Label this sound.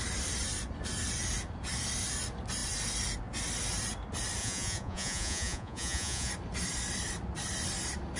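spray can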